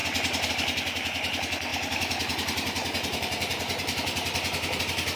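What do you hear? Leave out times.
Old diesel engine running steadily, driving a water pump, with the pumped water gushing from the outlet pipe and splashing into a tank.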